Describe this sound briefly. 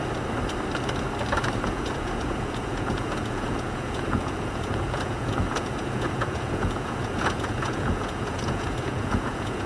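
Rain falling on the windshield and roof of a 1998 Toyota 4Runner, heard from inside the cabin as a steady hiss dotted with small drop ticks over the vehicle's low steady hum.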